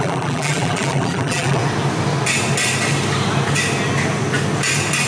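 A metal ladle and spatula scrape and clank against a wok as noodles are stir-fried, about ten short strokes in uneven rhythm. Under them run a steady sizzle and a low hum.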